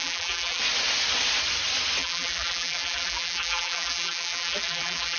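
Chicken pieces, tomatoes and green chillies frying in hot oil in a wok: a steady, loud sizzle as the pan's contents are stirred.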